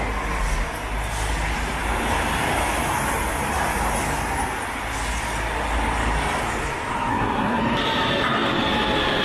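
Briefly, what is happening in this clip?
Istanbul metro train moving through an underground station: a rumble.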